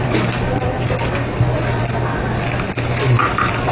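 Playing cards being slid and gathered by hand across a felt poker table, with scattered light clicks, a few sharper ones near the end.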